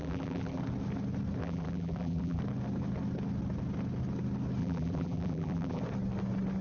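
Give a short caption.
Airboat's engine and big pusher propeller running steadily at cruising speed, loud, its pitch wavering only slightly.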